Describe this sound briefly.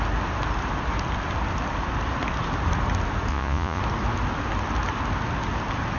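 Steady rain falling on a pond's surface, an even hiss with scattered faint drop ticks, over a low rumble.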